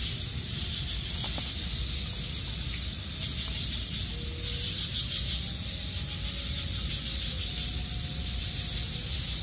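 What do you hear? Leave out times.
Steady high-pitched trilling of an insect chorus over a low, steady rumble.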